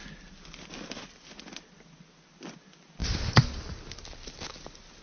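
Footsteps on snowshoes in deep soft snow: soft irregular crunching steps, then a louder thump about three seconds in that fades away.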